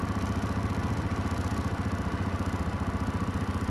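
ATV engine idling, loud and steady with an even, rapid putter.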